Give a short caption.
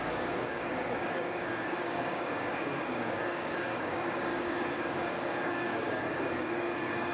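Steady machinery hum with a thin, high whine over it, from running shop equipment.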